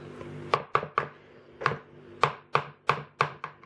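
A metal fork scraping and knocking pumpkin puree out of a plastic measuring cup: about nine sharp taps and scrapes at an uneven pace, starting under a second in.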